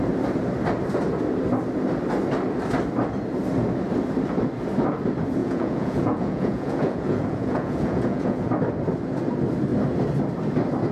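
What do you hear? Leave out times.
Southern Railway U class steam locomotive running, heard from its tender: a steady rumble of the train with regular rail-joint clicks.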